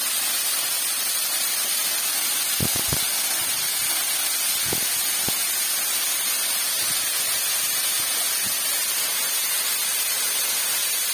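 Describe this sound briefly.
Waterfall pouring and splashing onto rocks at close range, a steady rushing hiss.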